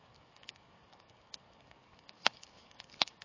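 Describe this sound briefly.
Wood fire of split logs in a pop-up fire pit crackling, with scattered sharp pops at irregular intervals.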